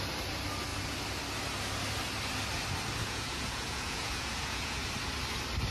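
Steady hiss of rain and car tyres on a wet road below, over a low traffic rumble. A few low thumps come near the end.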